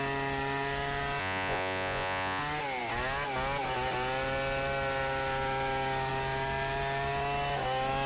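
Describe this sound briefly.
Stihl 070 two-stroke chainsaw ripping lengthwise along a kubi log in freehand milling. The engine runs at high revs.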